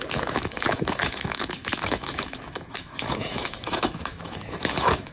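Shiny foil wrapper of a sealed Leaf baseball card pack crinkling and tearing as it is ripped open by hand and the cards are pulled out: irregular crackles that die away near the end.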